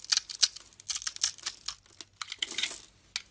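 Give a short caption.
A craft knife cutting into a bar of soap, with a few sharp clicks.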